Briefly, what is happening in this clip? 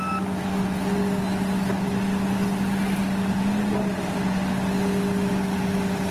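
Hitachi ZX200 excavator's diesel engine running steadily under hydraulic load as the boom and bucket push over a tree.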